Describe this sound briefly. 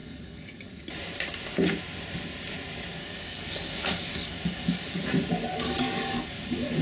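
Handling noise as a plastic light housing is fitted together and onto a power tool battery: scattered clicks and knocks of plastic parts.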